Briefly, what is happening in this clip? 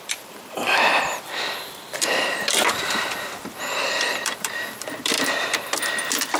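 Fishing tackle being handled: scattered clicks and light metallic rattles.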